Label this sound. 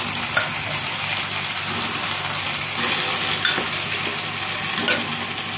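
frying oil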